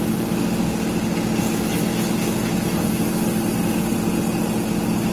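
A steady low mechanical hum that stays unchanged throughout.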